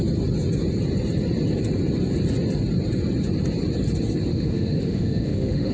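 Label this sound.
airliner cabin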